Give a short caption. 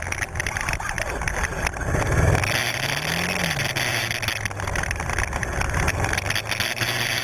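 Kymco 250 sport quad's engine running close up while riding a dirt track.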